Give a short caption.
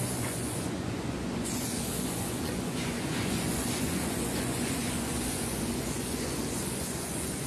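Paint spray gun hissing steadily as it sprays.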